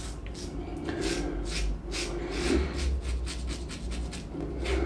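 Blackland Osprey adjustable safety razor, set to 4 and fitted with a Gillette Rubie double-edge blade, cutting stubble through shaving cream. It makes a quick run of short scraping strokes, several a second.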